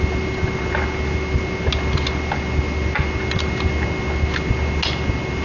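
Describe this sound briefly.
Metallic clicks of a handgun being handled and readied: faint small clicks throughout.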